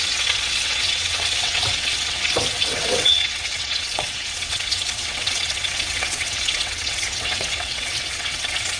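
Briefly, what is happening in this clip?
Egg-and-cornstarch-battered shrimp frying in hot oil in a pan, sizzling steadily while a wooden spoon turns them.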